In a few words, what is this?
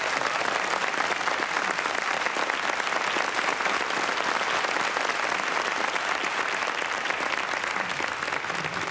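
applause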